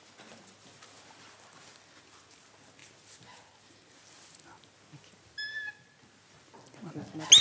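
New Zealand falcon calling: a brief string of short high notes about five and a half seconds in, then a louder call near the end with its wings flapping.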